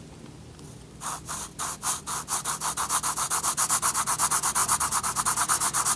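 Graphite pencil shading on paper: quick back-and-forth strokes scratching in a steady rhythm of about five a second, starting about a second in, laying down dark shading along the edge of a drawn cylinder.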